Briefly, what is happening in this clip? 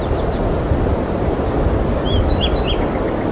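Wind rustling steadily through a green barley field, with bird chirps coming in short quick runs of three or four and a faint steady high tone behind them.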